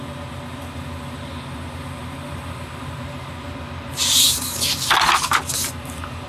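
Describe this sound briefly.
Pen and hands on drawing paper.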